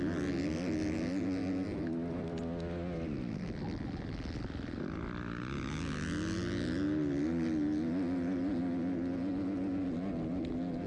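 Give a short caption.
Dirt bike engine running hard under the rider, its pitch rising and falling again and again as the throttle opens and closes and the gears change.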